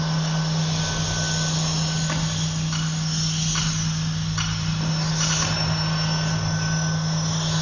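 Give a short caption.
Industrial-style noise soundtrack: a loud, steady low drone under a constant noisy wash, with faint high tones gliding up and down.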